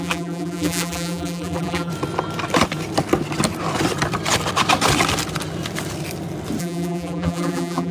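Blaster boxes of trading cards and their plastic wrappers being torn open and handled: irregular crackles, rips and sharp clicks, busiest from about two and a half to five and a half seconds in, over a steady low hum.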